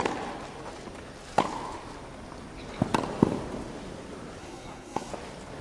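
Tennis rally on a grass court: sharp pops of the ball coming off the racquet strings and bouncing, roughly every one and a half seconds, over a hushed crowd.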